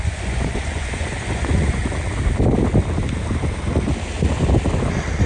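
Wind buffeting the microphone in a steady low rumble, with a few dull knocks, the strongest a little over two and a half seconds in and another about four and a half seconds in.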